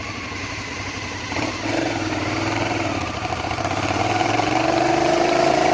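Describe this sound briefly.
Motorcycle engine pulling away at low revs.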